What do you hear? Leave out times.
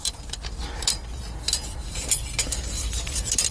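Light metallic clicks and clinks at irregular intervals, from a metal obelisk trellis's poles and curved metal strap knocking together as the strap is slid into a bolted joint.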